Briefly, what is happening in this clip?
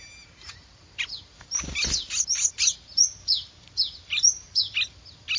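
Stripe-throated bulbul chick begging.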